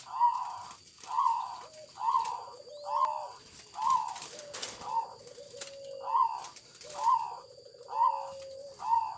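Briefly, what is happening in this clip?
Zebra dove cooing.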